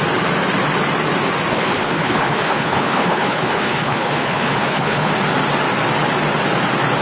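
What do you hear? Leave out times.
Steady, even hiss that does not change, with no distinct events standing out.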